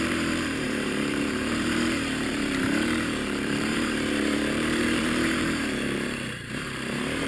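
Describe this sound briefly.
Snowbike's single-cylinder four-stroke dirt-bike engine running under load, its revs rising and falling.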